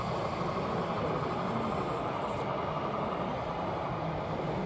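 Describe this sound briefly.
Radio-controlled 1/14-scale model concrete mixer truck running steadily, with a constant diesel-like engine sound.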